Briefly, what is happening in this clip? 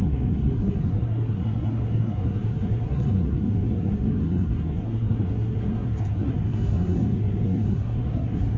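Tractor engine running steadily under load while pulling a tillage implement across the field, a constant low rumble that holds the same pitch throughout.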